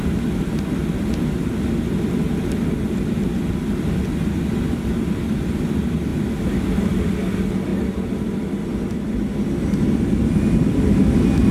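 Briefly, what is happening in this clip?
Cabin noise of a Boeing 737-400 with CFM56-3C1 engines, steady while the jet taxis onto the runway.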